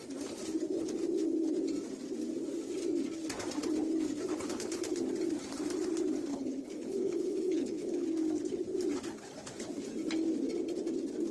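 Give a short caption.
Many domestic pigeons cooing together in a loft, a dense unbroken chorus of overlapping low coos, with a few brief rustling noises now and then. The pigeons are being paired in their breeding boxes, and this cooing is typical of cocks courting hens.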